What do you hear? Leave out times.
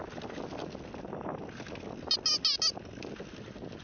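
Enduro mountain bike rolling over a grassy dirt track.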